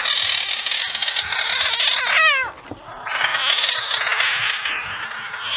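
A frog screaming: two long, loud, harsh wailing calls with a short break about two and a half seconds in, the first ending in a quick run of falling squeaks.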